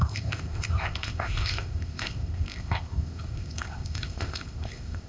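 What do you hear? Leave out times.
Shih Tzu chewing a piece of dog treat: a faint, irregular run of small clicks from its mouth.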